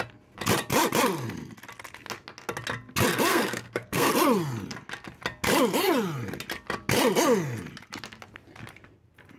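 Air impact wrench spinning off a car's wheel bolts in about four short bursts, its pitch falling at the end of each burst.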